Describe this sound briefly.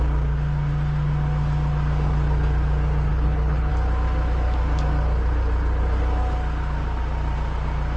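Hino rollback tow truck's diesel engine running steadily, a constant low hum whose pitch and level shift slightly a few times.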